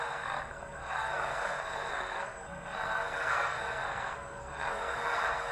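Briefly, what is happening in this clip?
CNC milling machine cutting a hole in a brass bar with a thread mill.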